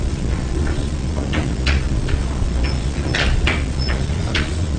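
Irregular short ticks and taps of a pen or chalk drawing on a board, about two a second, over a steady low room hum.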